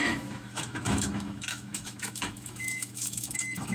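Microwave oven keypad being worked: a knock and some clatter, then three short high beeps near the end as the heating time is entered.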